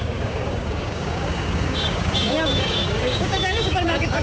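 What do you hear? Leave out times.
Busy street traffic: a steady low rumble of vehicle engines.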